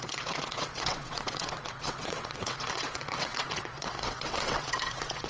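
Plastic snack-chip bag of Takis Fuego being pulled open and crinkled in the hands, a dense run of crackles, loudest as it opens at the start; near the end the rolled tortilla chips tumble out of the bag onto a plate.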